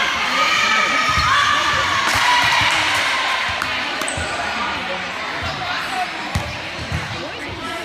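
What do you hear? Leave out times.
Volleyball rally on an indoor court: repeated sharp smacks of the ball being served, passed and hit, with players calling out and shouting to each other between contacts.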